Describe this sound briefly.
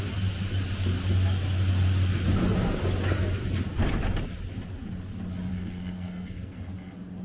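Chairlift terminal drive machinery running with a steady low hum.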